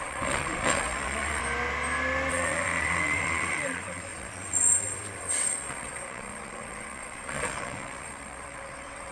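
Side-loader garbage truck's diesel engine pulling away, its pitch rising for about three seconds and dropping at a gear change about three and a half seconds in, then fading as it moves off. A knock comes just after the start, and a brief high squeal about four and a half seconds in.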